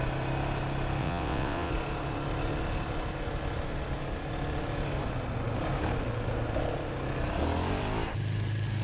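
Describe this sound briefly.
Yamaha Raptor 700R quad's single-cylinder four-stroke engine with an aftermarket Monster exhaust, heard from the rider's seat while riding on sand.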